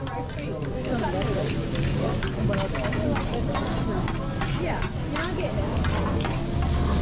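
Rice and food sizzling on a hot teppanyaki griddle, with metal spatulas scraping and clicking against the steel plate many times as the rice is stirred and portioned.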